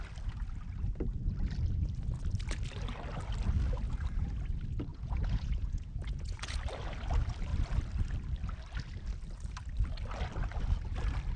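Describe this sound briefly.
Canoe paddle strokes: water swishing and dripping off the paddle blade, with a few sharp taps, over a steady low rumble of wind on the microphone.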